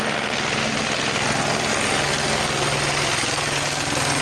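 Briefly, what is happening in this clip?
Helicopter flying overhead, an AS350-type single-turbine machine.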